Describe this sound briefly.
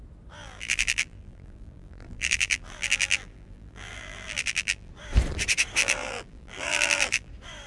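Raven calling over and over: about two dozen harsh, rasping croaks, some in quick clusters and many sliding down in pitch.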